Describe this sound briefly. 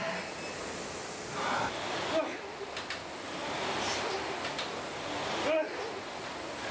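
Air rowing machines worked at full effort: the fan flywheel whooshing steadily with each stroke, with clicks and clinks from the handle, chain and seat.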